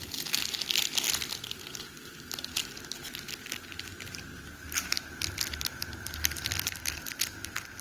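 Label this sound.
plastic sachet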